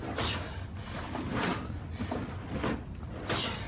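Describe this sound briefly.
A woman breathing hard under exertion.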